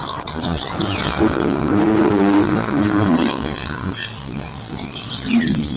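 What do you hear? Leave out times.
A small bird chirping in a fast, even series of high notes.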